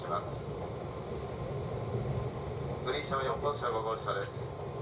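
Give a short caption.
Inside the passenger car of a JR East 185 series electric train on the move: a steady low running rumble, heard under a voice on the onboard public-address system.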